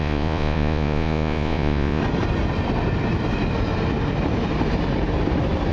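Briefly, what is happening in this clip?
Diesel-hauled freight train passing close by.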